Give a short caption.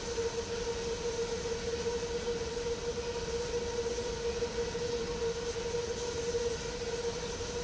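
Freight train of covered hopper cars rolling steadily past at close range, steel wheels on the rails, with a steady tone under the rail noise.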